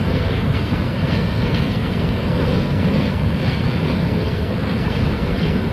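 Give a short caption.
Freight cars rolling slowly on the rails with a steady low wheel rumble.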